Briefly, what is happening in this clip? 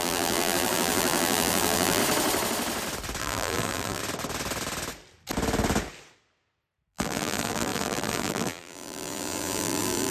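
MG-42-pattern machine guns firing long full-automatic bursts of 7.92×57mm (8 mm Mauser) rounds at a very high rate of fire. The bursts come in several separate stretches, cut off abruptly by brief silent gaps between them.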